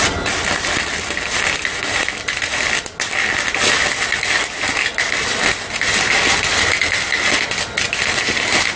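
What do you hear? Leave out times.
Stick (MMA) welding arc crackling as a square steel tube is welded to a steel plate with a coated electrode.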